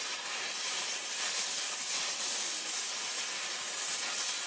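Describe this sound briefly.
MagneGas2 cutting torch flame hissing steadily as it burns a piece of tungsten.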